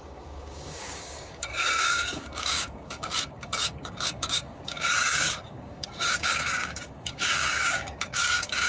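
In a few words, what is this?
utensil scraping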